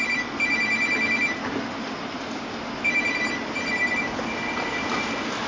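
A phone ringing with a two-tone trilling ring in short bursts. It pauses about a second in and starts ringing again about two and a half seconds in.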